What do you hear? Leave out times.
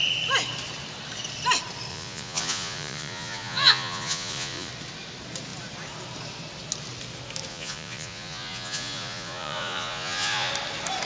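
A badminton rally: sharp racket strikes on the shuttlecock with an arena crowd's voices swelling during the rally.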